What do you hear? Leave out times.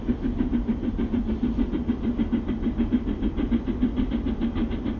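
Steam locomotive running with its train, a steady working sound that grows gradually louder as it approaches.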